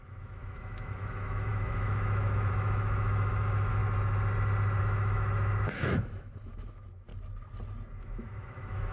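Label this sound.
rocket launcher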